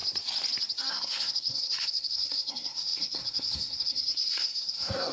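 Steady, high-pitched, pulsing chorus of insects, with a few short knocks and scrapes scattered through it.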